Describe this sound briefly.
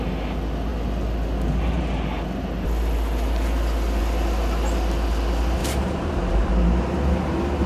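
City bus in motion heard from inside the passenger cabin: a steady low rumble of engine and road noise.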